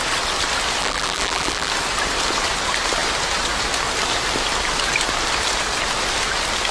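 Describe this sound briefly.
Steady rain falling into standing water on a road and on the surrounding leaves, with scattered individual drop splashes.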